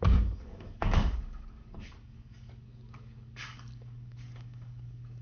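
Two dull thumps about a second apart, then a few faint ticks, over a steady low hum.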